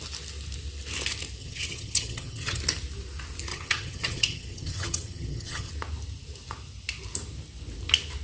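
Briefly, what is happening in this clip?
Hot oil sizzling and crackling in a wok as deep-fried wonton-skin parcels filled with instant noodles are lifted out onto a slotted metal strainer to drain.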